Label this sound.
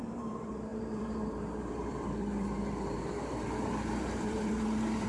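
fire truck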